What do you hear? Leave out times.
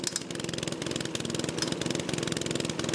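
Stiga lawn mower's SV150 petrol engine running loudly while oxygen is fed into its intake through a tube to lean the mixture.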